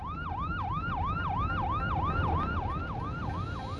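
Sheriff's patrol car siren in yelp mode: a fast rising wail that drops back and repeats about three times a second, over a steady low rumble of vehicle noise.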